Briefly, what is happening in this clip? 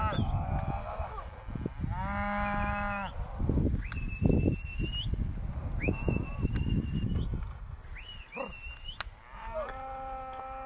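A herd of Hereford and Angus cross steers and heifers mooing, one call after another with some overlapping.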